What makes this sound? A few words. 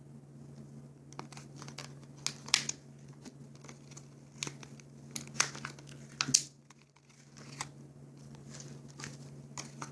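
plastic packaging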